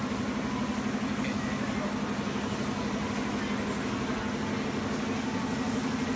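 Continuous band sealer with vacuum and nitrogen gas-filling unit running: a steady mechanical hum with a fast, even flutter.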